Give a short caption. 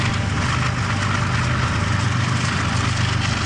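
BNSF diesel-electric locomotives working hard under heavy load, pulling a double-stack container train up a steep grade. A deep, steady engine drone grows louder as the units approach.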